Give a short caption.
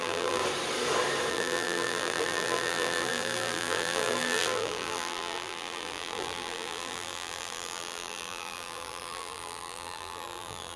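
A few metal clanks as a 50x50 mm, 5 mm thick steel angle iron is set in the vise of an abrasive chop saw.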